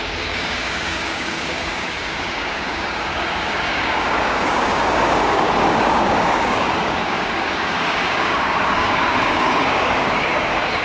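Jet airliner's engines passing, a steady rush of engine noise that swells to its loudest about five and a half seconds in and then eases slightly.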